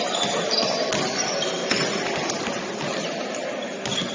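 Basketball gym ambience: a steady low murmur with a few scattered knocks and brief high squeaks.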